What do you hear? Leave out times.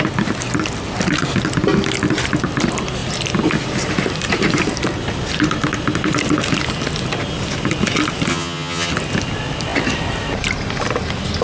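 A bare hand squeezing and mashing a wet, oily paste of leafy greens on a clay plate: irregular squelches and small wet clicks.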